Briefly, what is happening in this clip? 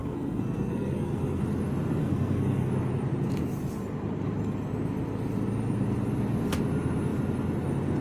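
Inside an HGV's cab.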